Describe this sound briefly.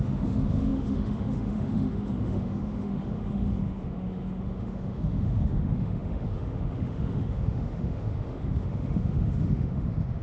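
Wind from the flight buffeting the microphone of a camera carried on a paraglider in flight: a steady low rumble of rushing air.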